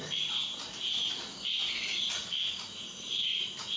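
Irregular high-pitched chirping, short chirps repeating roughly every half second, with a single click about two and a half seconds in.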